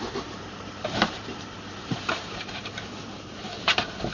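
A few faint taps and rustles from a piece of cardboard and a blanket as a hand moves under them while kittens paw and pounce at it.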